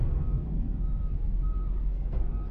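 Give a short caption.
Big tractor's diesel engine running as it reverses a loaded-size grain chaser bin.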